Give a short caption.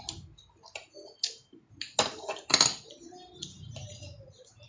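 Metal spoons clinking and scraping against plates as rice is scooped up, in a string of short, sharp clicks.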